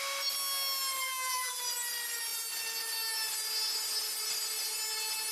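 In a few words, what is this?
wood router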